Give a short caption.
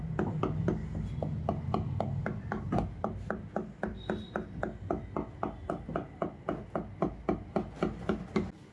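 Heavy steel meat cleaver chopping mutton into keema on a wooden butcher's block.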